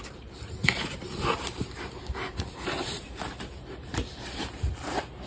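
A young Bernese mountain dog mouthing and tugging at the edge of a fabric rug on a wooden floor: faint rustling and scraping with scattered small knocks.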